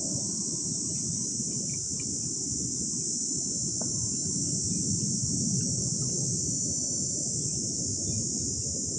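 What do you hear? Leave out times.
A steady high-pitched insect chorus, with a low rumble underneath and a few scattered clicks.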